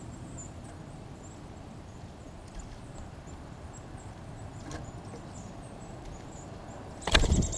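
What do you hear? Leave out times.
Scattered sharp knocks and taps on a window-mounted seed feeder as birds land and peck.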